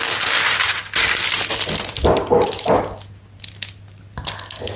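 Clear plastic sleeve crinkling as a diamond painting canvas is handled inside it, loudest in the first second, then dying down to a few soft rustles and clicks after about three seconds.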